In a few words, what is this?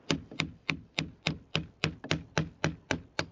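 hammer and chisel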